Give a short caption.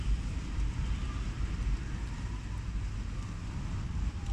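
Steady heavy rain falling, an even hiss with a low rumble underneath.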